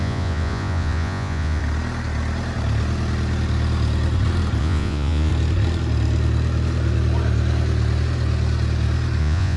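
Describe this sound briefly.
Suzuki GSX-R750's inline-four engine idling steadily.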